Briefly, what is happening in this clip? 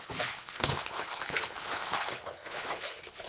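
Diamond painting canvas with its plastic cover film crinkling and rustling as it is handled and rolled up, with a few small taps and clicks.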